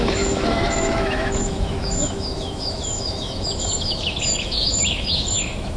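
Woodland birds chirping, a short high call repeating about twice a second among lower falling calls, over low outdoor noise. A faint steady hum dies away within the first two seconds.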